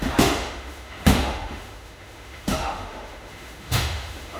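Gloved punches landing on a trainer's focus mitts during Muay Thai pad work: five sharp slaps, a quick pair near the start and then single strikes every second or so, each ringing out briefly in a large gym hall.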